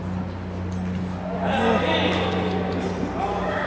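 Voices of players and spectators shouting during a youth indoor football match, swelling about two seconds in, over a steady low hum.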